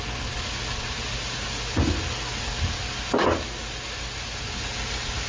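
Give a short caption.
Shredded cabbage, chayote and carrot sizzling steadily in a wok as they stir-fry. A few sharp knocks stand out here and there.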